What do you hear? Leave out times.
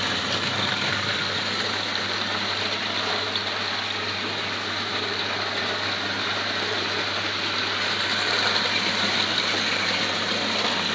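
Electric model trains running around the layout's track: a steady whir of small motors and wheels on rail.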